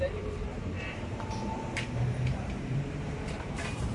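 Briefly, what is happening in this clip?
Cattle mooing.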